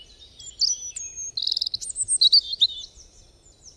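Small birds singing: a run of quick chirps and whistled slides, with a fast trill about one and a half seconds in, growing fainter near the end.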